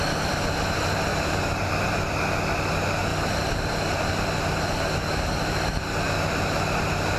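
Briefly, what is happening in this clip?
Flight Design CTSW light aircraft in flight: its Rotax 912 four-cylinder engine and propeller drone steadily, heard from outside the cabin with the rush of the airstream. The pitch shifts slightly now and then.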